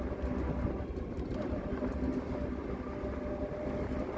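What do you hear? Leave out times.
A motor vehicle's engine running steadily under way, with a continuous hum over road rumble.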